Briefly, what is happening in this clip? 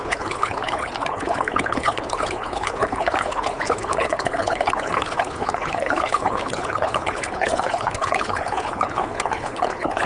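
Shallow river water running in a thin sheet over rock, a steady close-up trickling and splashing.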